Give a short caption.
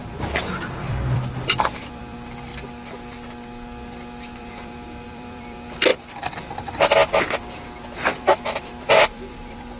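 Scattered small clicks and taps from hands working parts into a small circuit-board kit clamped in a board vise.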